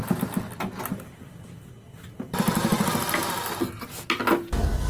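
Domestic sewing machine stitching fabric strips onto a neckline: a fast, even run of needle strokes that stops about a second in, then after a short pause a second brief run of stitching about two and a half seconds in.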